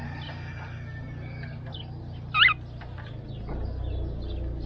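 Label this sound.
cockatiel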